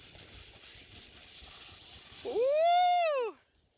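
A long, high 'whooo' of cheering voice lasting about a second, its pitch rising and then falling, coming after a low rustling noise of movement in the snow.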